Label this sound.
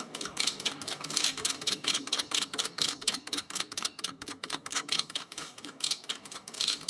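relays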